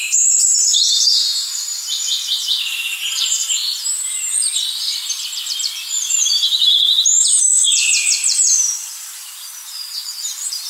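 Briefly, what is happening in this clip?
Songbirds singing.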